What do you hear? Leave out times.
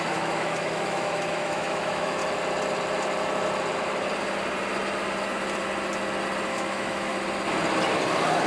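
John Deere 6430 tractor running under load while driving a Shelbourne Reynolds PowerSpread side-discharge muck spreader, whose rotor throws muck out the side: a steady mix of engine and machinery noise.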